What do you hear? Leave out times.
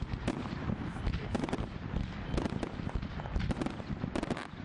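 A dense barrage of fireworks.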